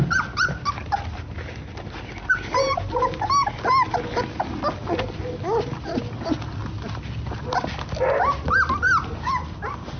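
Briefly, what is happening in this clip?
A litter of four-week-old sheepadoodle puppies whining, with many short high-pitched calls overlapping one another.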